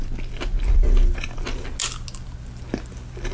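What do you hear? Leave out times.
Close-miked biting and chewing of a loaded sub sandwich: irregular wet mouth clicks and crunches.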